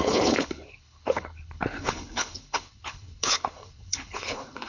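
A loud slurp of soup from a bowl lasting under a second, followed by close-up chewing and eating noises with scattered short clicks.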